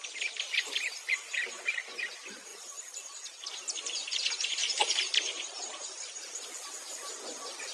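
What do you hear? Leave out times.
Birds chirping in quick runs of short high calls, with a thin, high insect trill that starts and stops in stretches.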